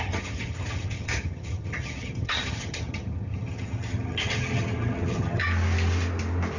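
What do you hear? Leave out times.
A hand tool scraping and clicking against ceramic tile along the grout joints, in irregular short strokes.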